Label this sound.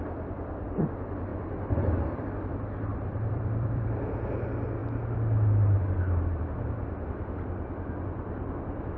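motorcycle engine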